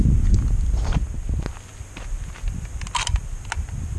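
Footsteps crunching on loose gravel, with rough handling noise from a camera being carried. A quick cluster of sharp clicks comes about three seconds in, followed by one more click.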